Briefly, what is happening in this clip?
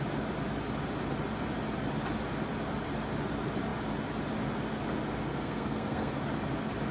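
Steady fan hum, with a few faint light taps and clicks scattered through it as a thin wooden rail is fitted against plywood frames.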